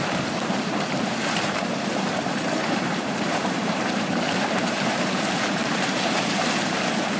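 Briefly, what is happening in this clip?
Steady rushing hiss of volcanic steam vents (fumaroles) venting over a steaming hot-spring pool.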